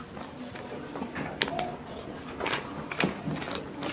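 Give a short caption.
Close-miked chewing and wet lip-smacking of a mouthful of rice eaten by hand, with fingers working rice on the paper wrapping.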